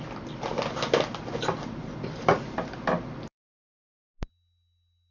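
Plastic snack bag of jackfruit chips and a paper booklet being handled, crinkling and rustling. It cuts off abruptly about three seconds in; after a second of dead silence a click starts a loud steady low hum.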